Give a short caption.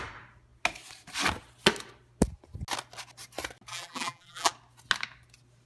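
Scattered knocks, clicks and rustling of things being handled on a kitchen counter, over a low steady hum.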